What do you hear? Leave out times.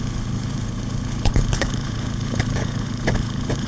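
Rewound CPU fan running on a Bedini pulse-charger circuit: a steady hum with faint high whining tones.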